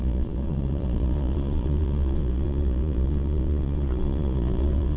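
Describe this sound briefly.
A car driving through city traffic: a steady low rumble of engine and road noise.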